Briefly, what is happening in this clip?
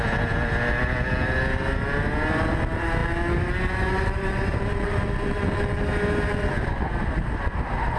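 Rotax Max 125cc two-stroke kart engine heard onboard at racing speed.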